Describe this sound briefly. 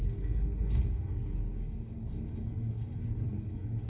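Steady low rumble inside a car's cabin as the car idles and creeps forward.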